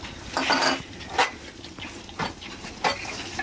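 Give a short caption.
A cloth rubbed in a series of uneven wiping strokes across the top of a cast-iron wood stove.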